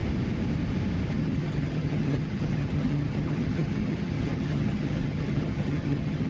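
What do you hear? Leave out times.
Steady cabin noise inside a Boeing 787-8 airliner on final approach: a low, even rumble of engines and airflow past the fuselage, with a faint steady hum above it.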